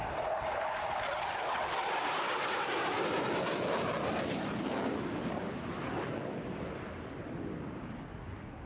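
Military fast jet passing close in a display flypast: the engine roar swells to its loudest two and a half to three and a half seconds in, then fades as the jet draws away, dropping in pitch.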